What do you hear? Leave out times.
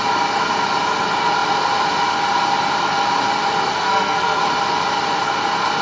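Homemade CNC mill's spindle running with an end mill cutting a finishing profile on an aluminium block.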